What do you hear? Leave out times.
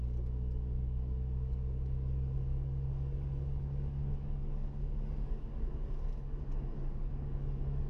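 Ford Focus RS engine and road noise heard from inside the cabin at track speed: a loud, steady drone.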